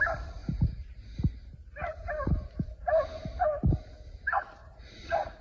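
Beagles baying on a rabbit's trail: a string of short, bending yelps and bays, some close together, the hounds giving voice as they run the scent. Brief low thumps come in between.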